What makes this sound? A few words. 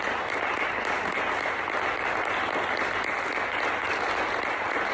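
applause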